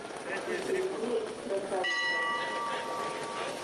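A bell struck once at the racetrack about halfway through, ringing with several clear overtones and fading away over about two seconds.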